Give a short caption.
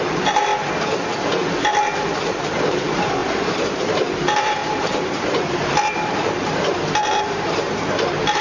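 Popcorn weighing and packaging machine running.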